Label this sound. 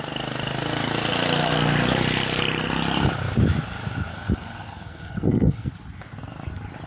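motorcycle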